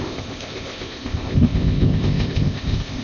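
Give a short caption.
Heritage railway passenger coaches running along the track, heard from an open carriage window.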